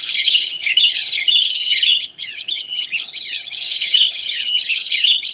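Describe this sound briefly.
Bird-lure recording of many small birds chirping busily ("suara burung ribut"), played from an MP3 player to draw birds to lime sticks.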